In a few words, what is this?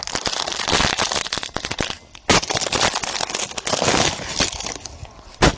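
card pack wrapper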